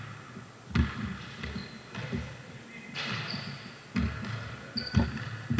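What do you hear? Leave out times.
A basketball bouncing on a court floor in irregular thumps.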